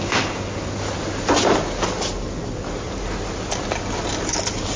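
Small objects being handled and set down on a hard surface: a sharp click about half a second in, a louder knock about one and a half seconds in, then lighter clicks and rustles, over a faint steady hum.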